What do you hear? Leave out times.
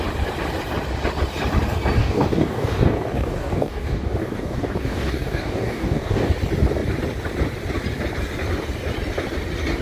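Freight train of oil tank cars rolling slowly past, the wheels clicking over rail joints.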